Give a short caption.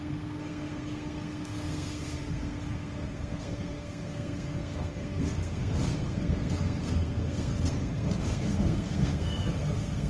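71-931M Vityaz-M tram running along the track.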